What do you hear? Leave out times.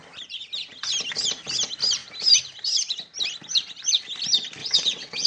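A flock of broiler chicks peeping constantly: many short, high chirps overlapping.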